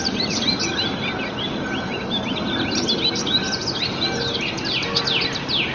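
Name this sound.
birds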